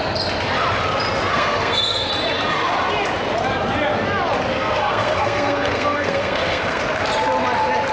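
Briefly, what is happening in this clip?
Basketball bouncing on a hardwood gym floor at the free-throw line, amid steady crowd chatter and voices in the gym.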